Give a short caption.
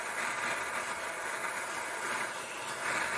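Jeweller's gas soldering torch hissing steadily as its flame heats and solders small 14k gold chain rings.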